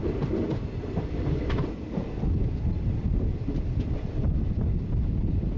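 Indian Railways passenger train running along the track, heard on board: a steady low rumble with occasional short clicks from the wheels and rails.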